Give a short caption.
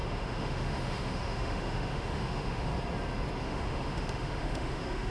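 Mitsubishi Kuda's 1600 cc engine, fitted with a Toyota Kijang 7K twin-barrel carburettor, running steadily at low revs in top gear, with tyre and road noise, heard from inside the cabin.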